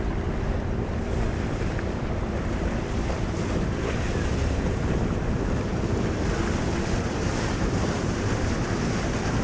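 Wind rushing across the microphone, with water lapping around a small boat. It is a steady noise with no distinct events.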